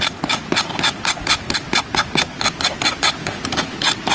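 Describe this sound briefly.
Large knife cutting and chopping through crisp roasted chicken.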